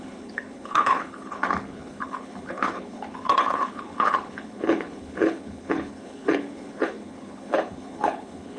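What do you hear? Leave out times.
Close-miked biting and chewing of dry grey edible clay (Nakumatt 'black hole' chalk).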